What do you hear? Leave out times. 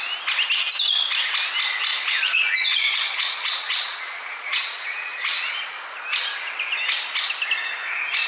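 Several birds chirping and singing at once, a continuous chorus of short, overlapping calls and quick rising and falling notes.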